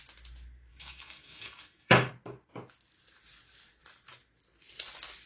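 Small clicks and rustling from diamond painting: a drill pen tapping among resin drills in a plastic tray and pressing them onto the adhesive canvas, with one sharper knock about two seconds in.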